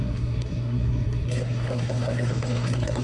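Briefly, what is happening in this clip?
Seltzer water poured from a plastic bottle into a glass beaker.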